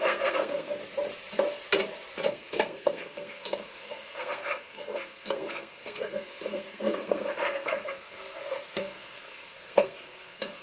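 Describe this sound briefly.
Garlic and onion sizzling in hot oil in a pot, sautéed nearly to golden brown, while a slotted turner stirs and scrapes the pot in quick, irregular strokes.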